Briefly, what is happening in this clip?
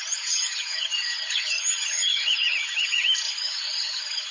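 Wild outdoor ambience.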